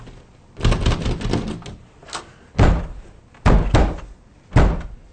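A fist pounding on a closed door: five heavy thumps, irregularly spaced about a second apart.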